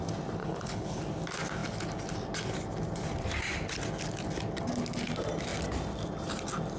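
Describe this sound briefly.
Cardboard ice-cream box handled with scattered taps and scrapes.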